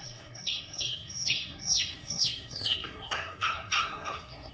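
Baby chick peeping: a run of short, high peeps, each falling in pitch, about two or three a second.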